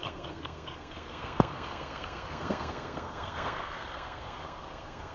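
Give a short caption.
Wind noise on a camera microphone left on a snowy slope.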